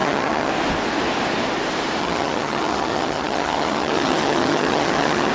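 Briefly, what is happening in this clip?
Ocean surf: a steady rushing noise that swells and ebbs slowly.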